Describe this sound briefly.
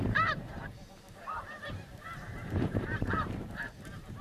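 A flock of snow geese calling, with many short, high yelps overlapping continuously. Gusty wind rumbles on the microphone underneath.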